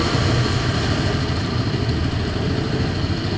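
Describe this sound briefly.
ATV engine running while riding, a steady rough rumble without clear revving.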